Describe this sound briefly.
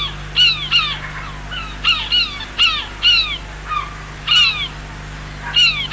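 Gulls calling at a harbour.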